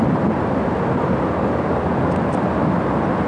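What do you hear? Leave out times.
Steady distant aircraft engine rumble, even and unbroken.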